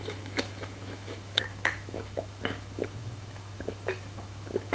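Close-up mouth sounds of someone eating fried chicken: soft, irregular wet clicks and smacks of chewing, over a steady low hum.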